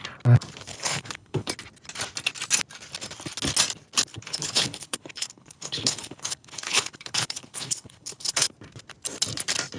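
Small plastic building-block pieces clicking and rattling against one another in irregular bursts, with plastic bags crinkling, as the pieces are handled and counted.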